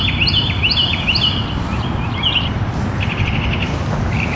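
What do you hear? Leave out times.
Northern mockingbird singing, a string of short phrases each repeated several times before it switches to a new one, over the steady hiss of rain.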